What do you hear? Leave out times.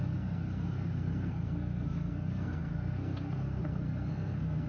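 CFMoto CForce 1000 ATV's V-twin engine running steadily as the quad rides along.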